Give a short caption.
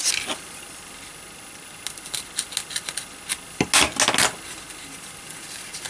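Hands handling and pressing on a white foam tailplane on a cutting mat.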